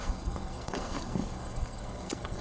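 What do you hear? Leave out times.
Steady faint hiss and hum from a homemade potato cannon's charging system, as propane is let into the chamber through the solenoid valve and the chamber fan mixes it. A few sharp clicks break in.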